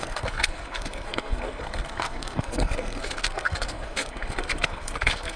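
Close-miked wet chewing and lip smacking of glazed braised pork belly, a quick run of sticky mouth clicks.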